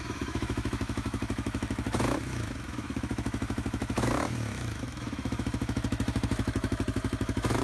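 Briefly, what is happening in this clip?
Honda CRF motorcycle engine idling steadily.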